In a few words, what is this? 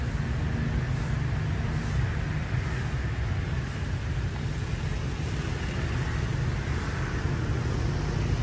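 traffic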